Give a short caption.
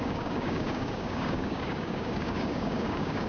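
Plastic sled sliding fast over packed snow, a steady rushing scrape with wind buffeting the microphone.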